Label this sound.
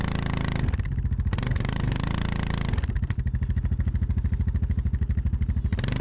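ATV engine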